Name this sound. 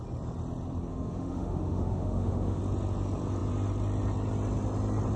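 ATV engine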